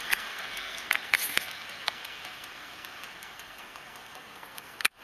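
Steady outdoor hiss with a few scattered light ticks and patters, fading slightly and cutting off abruptly near the end.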